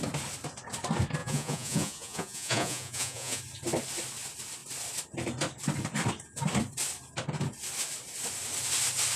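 Groceries being packed into a refrigerator: irregular knocks and clunks of items set down on the shelves, with rustling of plastic bags, the rustling strongest in the last few seconds.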